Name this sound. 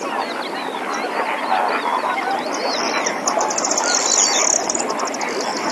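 bird flock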